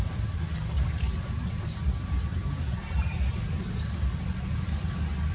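Outdoor ambience: a short high chirp rising in pitch repeats about every two seconds over a steady high insect drone and a low rumble.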